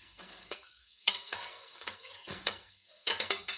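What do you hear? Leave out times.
A metal spatula scraping and clacking against a flat griddle (tawa) and a steel plate as cooked wheat-flour snacks are lifted off.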